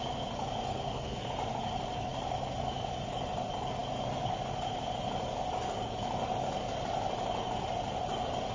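Compressed-air paint spraying: a gravity-feed spray gun spraying paint, with its air compressor running. A steady hiss with a constant hum and a higher whine that does not change.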